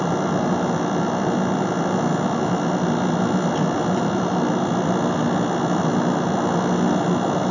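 Hisense 95-pint dehumidifier running with its back cover off: a steady mechanical hum from the unit with its compressor on.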